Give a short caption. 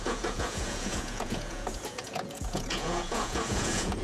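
Geo Tracker's engine starting, running rough and uneven with irregular sputters.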